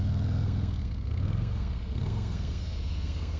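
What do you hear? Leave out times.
Harley-Davidson Ultra Limited's V-twin engine running at walking pace.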